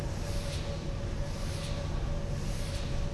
Aufnahme aus Distanz.
Mai 2003
Leros, Greece, May 2003